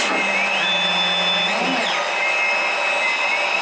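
Machine shop noise: a machine tool running steadily with a low hum, and a whine that rises in pitch twice as it speeds up.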